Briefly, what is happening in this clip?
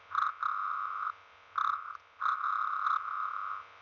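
Tree frogs calling in three stretches.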